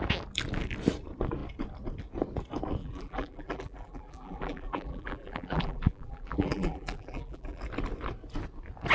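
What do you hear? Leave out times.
Close-up mouth sounds of a person biting into and chewing soft steamed buns in chili oil: wet chewing with many short, sharp lip smacks and clicks.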